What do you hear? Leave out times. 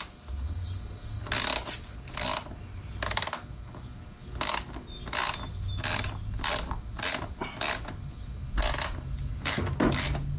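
Socket ratchet wrench clicking in short runs on each back-swing as a bolt is turned.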